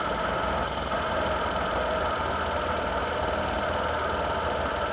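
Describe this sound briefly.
Onboard sound of a 602/652-class racing buggy's engine running steadily at low revs, mixed with the engines of the other buggies around it.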